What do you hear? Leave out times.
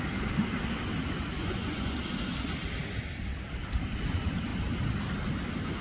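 Sea waves washing and breaking against a rock breakwater, a steady hissing rush, under a rumbling buffet of wind on the microphone.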